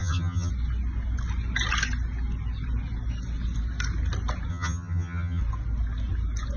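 Small splashes and sloshing of bathwater in a washbasin as hands wash a baby monkey, with scattered short clicks and squishes, the strongest about one and a half seconds in. A steady low hum runs underneath.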